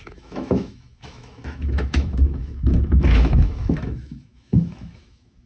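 An apartment entry door is unlatched and opened. The lock and lever handle give a few sharp clicks, then there is a rough rumbling shuffle as the door swings open, and a thud about four and a half seconds in.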